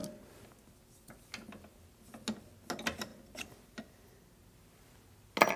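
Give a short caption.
Small metal parts clicking and clinking as a hairpin clip and a pin are worked off a recliner's steel footrest actuator linkage.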